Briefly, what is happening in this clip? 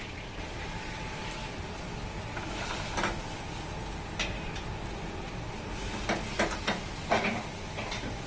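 Food sizzling in hot oil in a wok while a metal ladle stirs and scrapes it, with the ladle clanking against the wok in repeated bursts.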